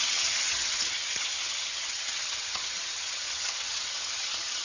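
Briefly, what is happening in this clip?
Shell-on shrimps sizzling steadily on a hot cast-iron griddle, with the heat switched off so they cook in the pan's residual heat.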